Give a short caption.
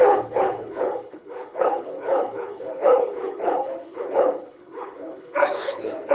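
Many dogs barking continuously in a shelter kennel block, the barks overlapping in a steady, choppy din with short sharp yaps throughout.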